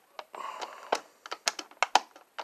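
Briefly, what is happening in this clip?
Stiff clear plastic packaging tray being handled and cut with scissors.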